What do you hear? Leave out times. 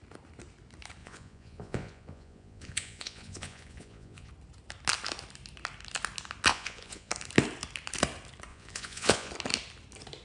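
Thin plastic wrapper crinkling and tearing as it is peeled off a lump of modeling clay.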